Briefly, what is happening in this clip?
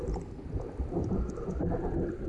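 Muffled underwater water noise from a camera held below the surface among snorkelers: a continuous low rumble with gurgling bubbles and a few brief splashes.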